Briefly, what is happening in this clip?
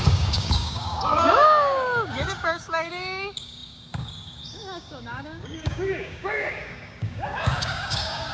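Indoor volleyball being played: a ball struck with the hands and landing with sharp knocks several times, echoing in the gymnasium, with players shouting and calling in between.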